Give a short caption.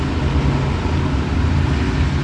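Road traffic passing in the rain, heard from inside a parked car.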